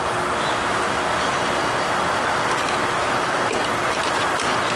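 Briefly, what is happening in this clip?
Plastic push-pin retainers being pressed back into a car's trunk trim panel: a handful of scattered sharp clicks over a steady faint hiss.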